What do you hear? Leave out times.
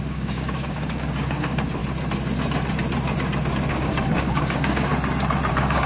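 Komatsu D20P crawler dozer's diesel engine running steadily as the machine works, with clanking and squeaking from its steel tracks.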